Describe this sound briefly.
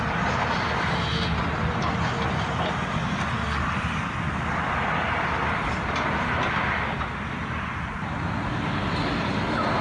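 Caterpillar excavator's diesel engine running steadily under load while it works on a demolished house.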